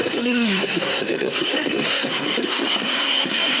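Electric hand mixer running at a steady speed, its beaters whisking a batter of sugar, flour and margarine in a glass bowl, with a high, even motor whine over the whirr of the beaters.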